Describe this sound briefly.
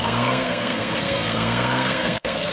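Small moped scooter engine running as it is ridden, its pitch rising and falling several times as the throttle is opened and eased off.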